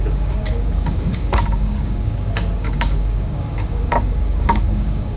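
Light, irregular clicks and taps, about seven in all, from a small box being handled on a table, over a low steady hum.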